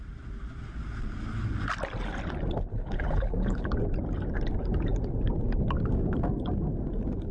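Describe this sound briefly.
Underwater churning and bubbling of pool water around a thrashing body: a deep rushing wash with fine crackling bubbles.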